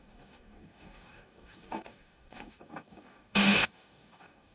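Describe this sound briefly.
Handling noises of a carved wooden model car on a table: light knocks and rubs of wood.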